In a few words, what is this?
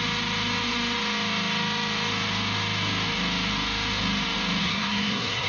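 hammer drill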